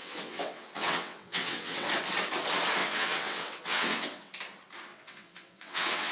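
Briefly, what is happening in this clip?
Empty dog food bag crinkling and rustling in irregular bursts as a puppy paws and bites at it.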